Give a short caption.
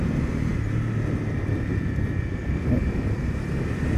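Honda CB300F's single-cylinder engine running as the motorcycle is ridden, its note rising and falling with the throttle.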